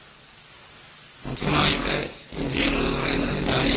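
A man's voice speaking in a lecture. It follows a pause of about a second and a half that holds only faint recording hiss.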